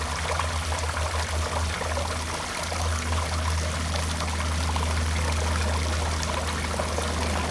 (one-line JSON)
{"title": "池南路5段, Shoufeng Township - In the next breeding pond", "date": "2014-08-28 11:24:00", "description": "In the next breeding pond, Traffic Sound, Hot weather\nZoom H2n MS+XY", "latitude": "23.90", "longitude": "121.51", "altitude": "108", "timezone": "Asia/Taipei"}